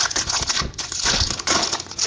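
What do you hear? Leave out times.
A foil trading-card pack being torn open and crinkled by hand.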